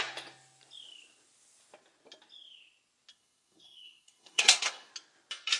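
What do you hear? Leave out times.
Metal clanking and chain clinking as a shop engine hoist and its lifting chain are rigged to a cast-iron milling machine saddle. Separate loud clanks come in bunches.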